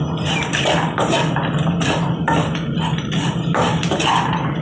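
Wooden spatula stirring and tossing chopped yardlong beans in a kadai, with irregular scrapes and knocks against the pan; the sharpest knock comes about three-quarters of the way through.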